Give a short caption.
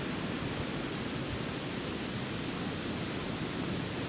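Pacific Ocean surf breaking and washing up on a sandy beach.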